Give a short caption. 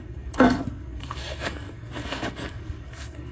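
A cardboard product box handled by hand on a wooden surface: a string of irregular taps, knocks and clicks as it is turned and set down.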